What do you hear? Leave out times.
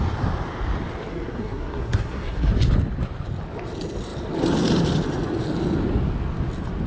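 Wind buffeting the microphone over waves washing and breaking against sea rocks.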